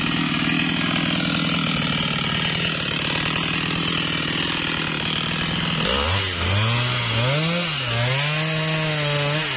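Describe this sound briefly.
Husqvarna 395XP two-stroke chainsaw revved repeatedly, the throttle blipped up and let fall back several times.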